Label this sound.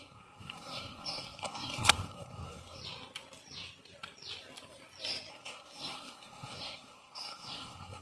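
bird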